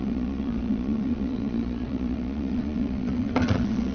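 Steady machine hum of shop kitchen equipment, with a brief knock near the end.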